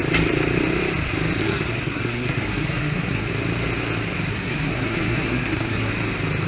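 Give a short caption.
ATV engine running under varying throttle while the quad drives through a flooded tunnel, with water splashing and clattering.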